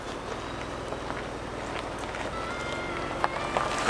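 Ford Bronco engine running low and steady as the truck crawls slowly over rock, with a few faint clicks.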